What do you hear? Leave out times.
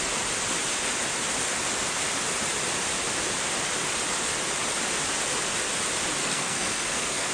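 Small waterfall splashing steadily into a plunge pool, a continuous rush of falling water.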